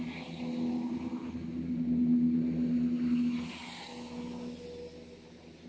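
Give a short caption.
Southern Class 171 Turbostar diesel multiple unit pulling away under power, its underfloor diesel engines running hard as the cars pass.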